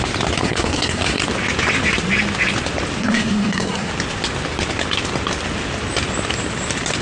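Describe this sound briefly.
Rain and wind on a tipi tent, heard from inside.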